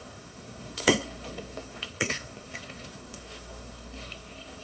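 A few light clinks of forks against plates, the loudest about a second in and another just after two seconds, with quiet between.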